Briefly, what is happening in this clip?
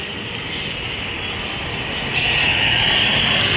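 Street traffic.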